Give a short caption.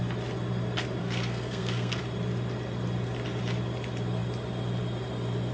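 Steady hum of a rolled-ice-cream machine's refrigerated steel cold plate running.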